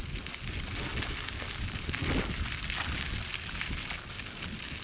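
Strong wind buffeting the microphone in uneven gusts, with a runner's footfalls ticking faintly through it.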